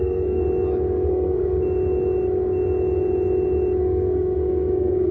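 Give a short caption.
Steady drone of heavy cargo-handling machinery during coal loading: a low hum with a strong, steady mid-pitched tone. A thin high tone switches on and off irregularly over it.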